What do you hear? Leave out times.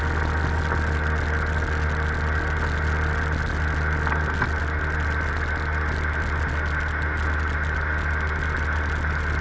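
Sea-Doo XP jet ski's 787 cc two-stroke twin engine running at a steady pitch as the craft moves across the water.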